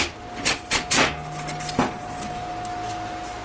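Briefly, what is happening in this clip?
Metal shop work on a steel shroud.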